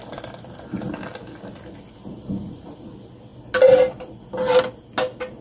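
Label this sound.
ladle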